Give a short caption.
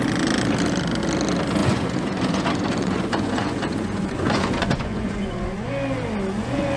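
John Deere 317G compact track loader running and working.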